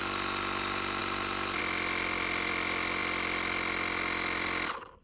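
ShockFlo cordless portable tire inflator's compressor running steadily while pumping up an SUV tire, its tone shifting slightly about two seconds in. It stops abruptly near the end.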